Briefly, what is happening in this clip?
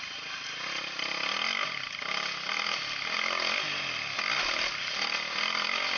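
Dirt bike engine revving up and down repeatedly as the bike is ridden over a motocross track, the pitch rising and falling with the throttle.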